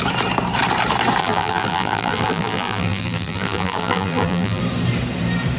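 A small wire whisk beating fast against the inside of a stainless steel milk pitcher as matcha powder is whisked into milk, rapid metallic clinking, followed by a spoon stirring in the pitcher; the clinking stops about four and a half seconds in.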